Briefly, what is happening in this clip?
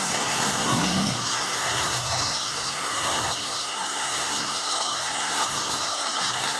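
Harbor Freight dual-action variable-speed polisher running steadily, its orange cutting pad working cutting compound over car paint.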